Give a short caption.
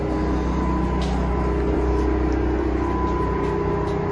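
Steady low machine hum with a faint tonal whine, unchanging throughout.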